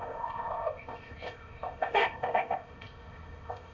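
Aseel chickens clucking, with a cluster of short, sharp, louder calls about two seconds in.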